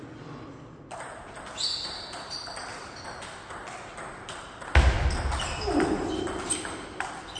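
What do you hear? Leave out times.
Table tennis ball clicking sharply off the paddles and the table in an irregular series of rallies, with a couple of heavy thuds.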